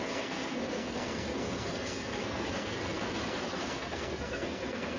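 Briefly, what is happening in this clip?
Canadian Pacific double-stack container train roaring past at about 60 mph: a loud, steady rush of steel wheels on rail, with frequent clicks from the wheels.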